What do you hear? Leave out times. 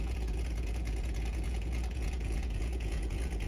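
Chevrolet Corvette Z06's V8 engine and exhaust running loud and steady, heard close to the tailpipes, with a deep low drone.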